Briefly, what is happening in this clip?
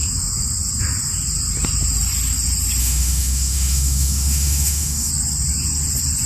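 Late-summer prairie insect chorus, crickets among them, trilling steadily at a high pitch, with a low steady rumble underneath.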